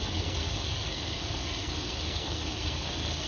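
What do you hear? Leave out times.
Steady low engine rumble, unchanging throughout, with a light hiss over it.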